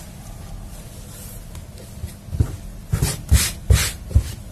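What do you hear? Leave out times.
Hands handling cotton blouse fabric on a cutting table.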